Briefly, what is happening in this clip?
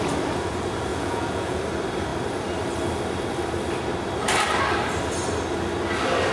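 Steady roar of a glassblowing hot shop's furnace and glory-hole burners, with a few short, sharp clinks scattered through it.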